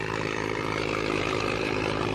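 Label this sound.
toy tractor motor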